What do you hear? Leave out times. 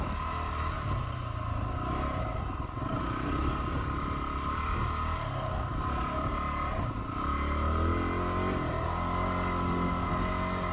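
Yamaha WR250R's 250 cc single-cylinder four-stroke engine running under way on a sandy dirt track, its pitch rising and falling with the throttle.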